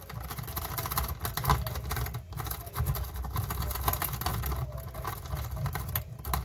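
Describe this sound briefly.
A jiggler key being raked in and out of a Lowe & Fletcher 36 series cam lock under light tension, giving a fast, uneven metallic clicking and rattling.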